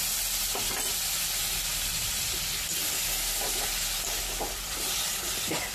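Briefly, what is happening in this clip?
Whisked yogurt sizzling as it goes into hot oil and fried spice paste in a wok, stirred in with a steel spatula.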